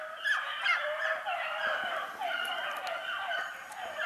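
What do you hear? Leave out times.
A pack of beagles baying continuously, several voices overlapping in falling-pitch bawls: hounds in full cry on a rabbit's track, running it without a check.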